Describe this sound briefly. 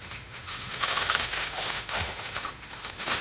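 Clear plastic packaging crinkling and rustling in irregular bursts as it is handled and pulled open around a new fog lamp cover.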